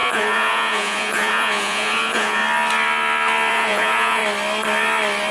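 Appolus blackhead-remover vacuum running against the skin of the nose: a small electric motor's steady buzz whose pitch wavers slightly as the suction takes hold, with a sharp click about once a second.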